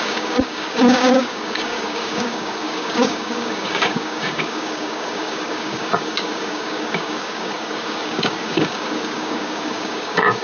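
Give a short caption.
Honeybees buzzing steadily in a low hum around an open horizontal Langstroth hive, with scattered short wooden knocks as frames are set into the hive body.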